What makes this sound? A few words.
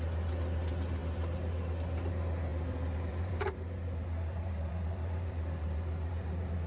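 engine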